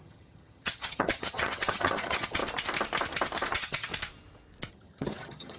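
Fruit-machine coin-payout electromagnet (solenoid) clattering rapidly, about ten sharp clicks a second for a little over three seconds, as its plunger pumps in and out the way it pushes coins out on a win; one more click follows about a second later.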